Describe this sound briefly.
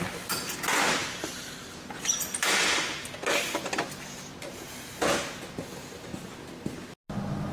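Several short scuffs and knocks from a person getting up from a table and walking away.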